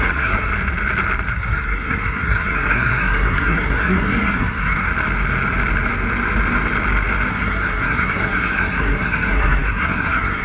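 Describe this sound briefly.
Snowmobile engine running at trail speed while riding over snow.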